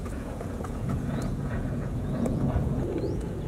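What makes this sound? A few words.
bird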